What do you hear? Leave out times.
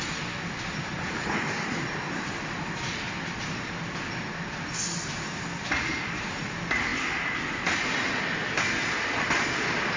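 5-ton hydraulic open-die forging hammer working a red-hot billet.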